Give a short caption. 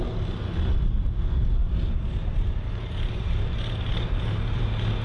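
Diesel engine of a John Deere 4955 pulling tractor idling steadily.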